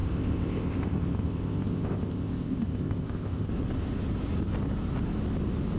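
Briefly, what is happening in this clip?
Motorcycle engine running steadily at cruising speed, mixed with heavy wind noise on the microphone.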